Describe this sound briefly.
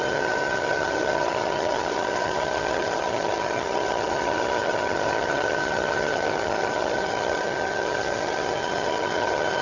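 MD500 helicopter's turbine and transmission heard from inside the cockpit: a steady whine of several high tones over a noise haze, unchanged through the approach and landing.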